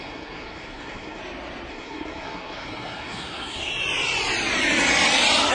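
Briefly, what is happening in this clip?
A radio-controlled L-39 model jet's SW190 turbine makes two fly-bys.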